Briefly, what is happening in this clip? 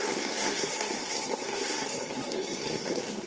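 Caterpillar C9 ACERT turbocharged six-cylinder diesel of a Challenger MT765B rubber-track tractor working hard under load, pulling a four-furrow plough.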